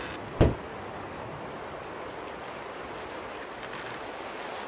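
Steady ocean-surf and wind ambience, with a single loud thump about half a second in.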